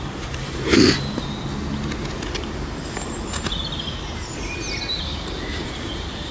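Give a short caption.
Knife blade whittling a wooden stick: scattered small scrapes and clicks as shavings come off, with birds singing in the background.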